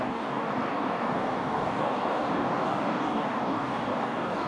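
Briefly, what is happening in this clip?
Steady city rumble of traffic and the railway heard from above.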